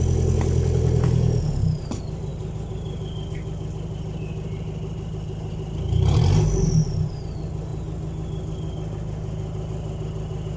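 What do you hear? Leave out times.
Mitsubishi L200 pickup's diesel engine idling.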